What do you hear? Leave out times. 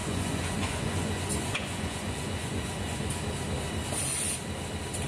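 HSYX-450X2 automatic bag-on-roll making machine running, a steady mechanical din with scattered clicks from its working mechanism.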